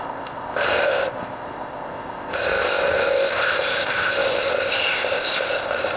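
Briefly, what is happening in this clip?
A person slurping and gulping a drink from a plastic cup.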